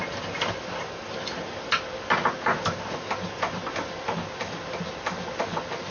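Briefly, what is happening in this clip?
Light, irregular clicks and taps of a screw being fitted by hand into the plastic motor housing of a Hoover Junior 1346A vacuum cleaner.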